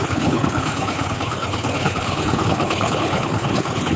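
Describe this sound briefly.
Single-cylinder diesel engine of a VST Shakti 130 DI power tiller running steadily under load while its rotary tines churn the soil.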